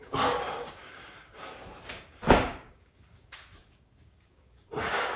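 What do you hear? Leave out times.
A person's sneakers landing on a wooden floor during repeated broad jumps to sprawl.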